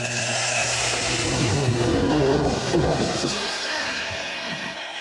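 Cordless drill with a step bit cutting an antenna hole through the sheet-steel trunk lid of a 1960 Chevy Impala: a steady motor hum under grinding and squealing as the bit bites into the metal, loudest in the middle and easing off near the end.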